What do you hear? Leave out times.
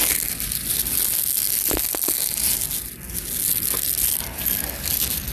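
Dry pine needles and fallen leaves crackling and rustling close to the microphone, in many small irregular crunches.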